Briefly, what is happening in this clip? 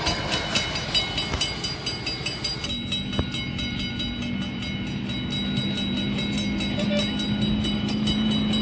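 Large-scale model train running on its track with a fast, even clicking rhythm.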